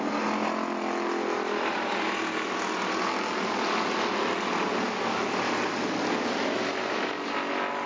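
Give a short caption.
Several dirt-track street stock cars racing together, their engines running hard in one continuous drone, with pitch rising and falling as the cars pass and go through the turns.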